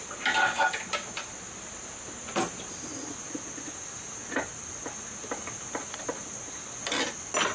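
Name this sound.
sheet metal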